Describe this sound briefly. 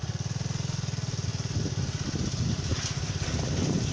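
Motorcycle engine running steadily while riding two-up, with wind rushing over the microphone.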